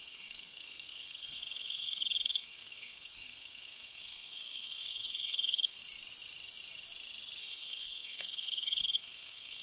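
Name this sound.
insects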